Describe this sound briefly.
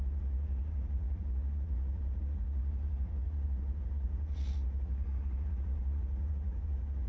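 Semi-truck's diesel engine running steadily, a deep drone heard from inside the cab.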